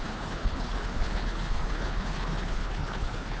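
Steady rushing of water from garden fountains and small waterfalls, with a few low thumps.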